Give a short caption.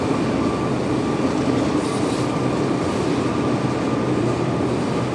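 Rhaetian Railway's almost 2 km long electric passenger train rolling over a curved viaduct: a steady rumble of wheels on rail, with faint high wheel squeal held for long stretches.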